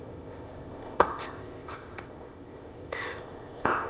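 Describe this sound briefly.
Chef's knife rough-chopping mushrooms on a plastic cutting board: a series of irregularly spaced sharp knocks as the blade hits the board.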